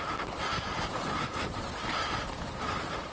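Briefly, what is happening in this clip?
Kawasaki KLR650 single-cylinder engine running at low speed over a rocky trail.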